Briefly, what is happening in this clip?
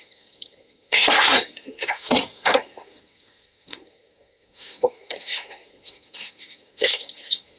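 Kraft cardstock and a plastic paper trimmer being handled on a cutting mat: irregular rustles, scrapes and light clatters.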